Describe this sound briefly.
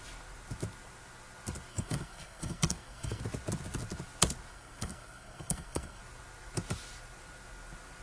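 Typing on a computer keyboard: irregular runs of key clicks as a terminal command is entered.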